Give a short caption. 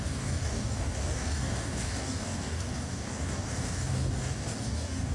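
Intermodal freight train's pocket wagons carrying semi-trailers rolling past: a steady, unbroken rumble of wheels on rail, heaviest in the low end.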